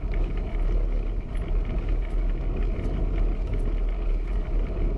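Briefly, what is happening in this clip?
Steady rush and rumble of wind on the microphone of a camera riding along on a moving bicycle, with road noise from the ride.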